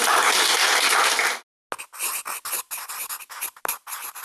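Audience applauding right after a speech ends, cut off abruptly after about a second and a half. Then faint, irregular scratching strokes with a few sharp clicks.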